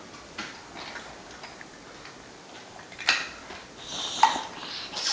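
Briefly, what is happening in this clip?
Scattered light clicks and crinkles of plastic toys and a clear vinyl toy bag being handled.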